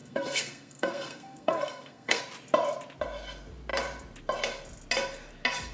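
Wooden spatula scraping sautéed onions and mushrooms out of a nonstick frying pan, in repeated strokes about two a second. Each stroke sets the pan ringing briefly as the pan is emptied into the baking dish.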